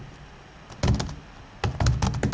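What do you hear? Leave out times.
Typing on a computer keyboard.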